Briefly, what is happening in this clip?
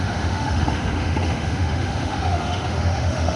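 A convoy of Toyota SUVs, an Innova and Fortuners, drives up and passes close by. The engine and tyre noise grows steadily louder as the vehicles approach.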